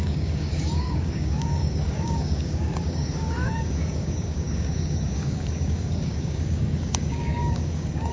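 A baby monkey giving short, squeaky calls over and over, one every half second or so, each rising and falling in pitch. Under them runs a steady low rumble.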